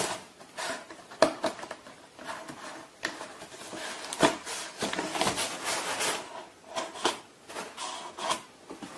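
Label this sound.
rustling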